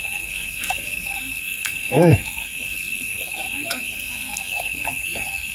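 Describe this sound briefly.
Mouth clicks and smacks of someone eating with their fingers and chewing.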